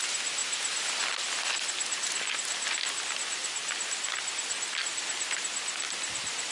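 Bible pages being leafed through by hand: soft paper rustles and flicks, with the sharpest about a second in and a few lighter ones after. A faint steady high-pitched whine runs underneath.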